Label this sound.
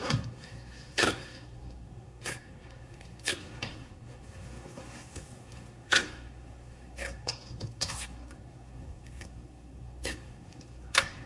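slime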